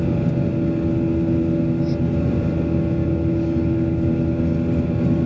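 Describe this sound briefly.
Steady cabin drone of a Boeing 737-800 in flight, heard inside the cabin over the wing: the CFM56-7B turbofan engines' constant rumble with a steady hum of several pitches riding on it.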